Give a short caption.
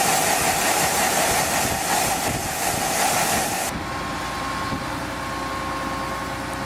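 Grain-handling machinery (grain cart and auger with a tractor) running with a loud, steady rushing noise.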